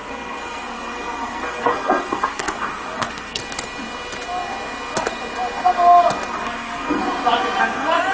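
Computer keyboard keys clicking as a password is typed: about eight separate keystrokes spread over several seconds, over a steady electrical hum.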